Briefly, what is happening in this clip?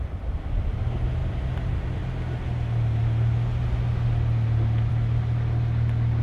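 Heavy trucks running during a tow start: one truck pulling the 1984 Peterbilt 362 cabover to turn over its Caterpillar 3406B diesel, which has a bad starter.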